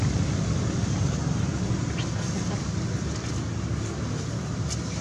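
Steady, choppy low rumble of wind buffeting the microphone, with a hiss above it.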